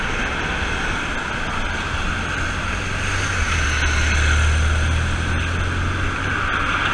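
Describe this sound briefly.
Steady rush of wind and tyre noise picked up while riding a road bike along a road.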